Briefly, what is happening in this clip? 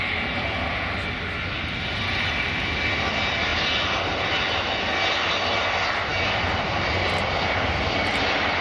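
The four Engine Alliance GP7270 turbofans of an Airbus A380-861 running at taxi power as the airliner rolls along the taxiway.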